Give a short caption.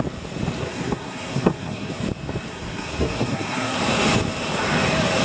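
Distant aircraft engines running on the runway, a faint steady whine under a loud, uneven rushing of rain and wind on the microphone.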